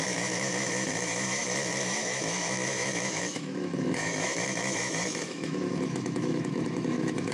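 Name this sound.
chainsaw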